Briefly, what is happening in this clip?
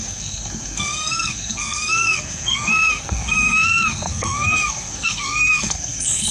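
Baby macaque crying.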